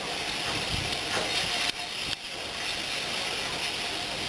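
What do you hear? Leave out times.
Steam locomotive pulling away with its train.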